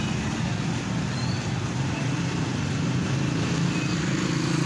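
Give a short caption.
Road traffic: a steady rumble of motor vehicles running past.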